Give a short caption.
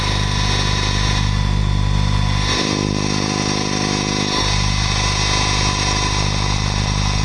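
Mikado Logo 800 Xtreme electric RC helicopter in flight, heard from a camera on its tail boom: a steady, loud whine of many tones from the motor, drive gears and spinning rotor. The pitch shifts briefly a few times as the load changes.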